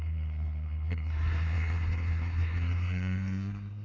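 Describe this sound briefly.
Pit bike's small single-cylinder engine heard onboard, revving up and down.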